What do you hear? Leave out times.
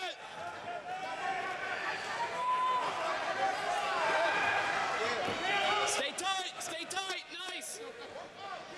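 Cageside crowd at an MMA fight, many voices shouting and cheering over one another at once.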